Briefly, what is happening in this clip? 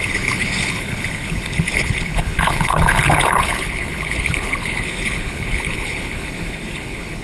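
Muffled sloshing of shallow surf water around a GoPro in its waterproof housing held at the surface.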